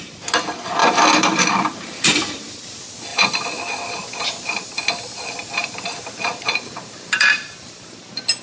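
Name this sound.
ratchet wrench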